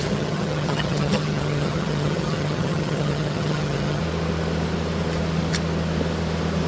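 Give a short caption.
Steady low mechanical hum.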